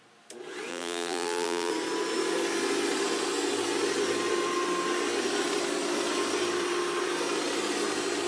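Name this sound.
vacuum cleaner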